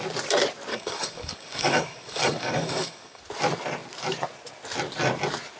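Footsteps and rustling on a forest trail, a short scuffing step roughly every half second at walking pace, heard from under an overturned canoe being carried on a portage.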